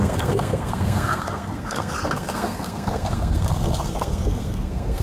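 Water sloshing and splashing against the side of a fishing boat as a hooked fish is brought up alongside, over a low steady hum.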